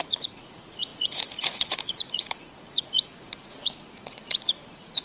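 A young chick peeping in many short, high chirps while it pecks at potato crisps in a foil bag. Now and then there is a sharp crackle or tap from the crisps and foil.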